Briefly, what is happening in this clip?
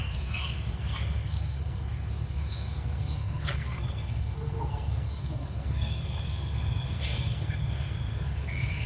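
Several short, high bird chirps.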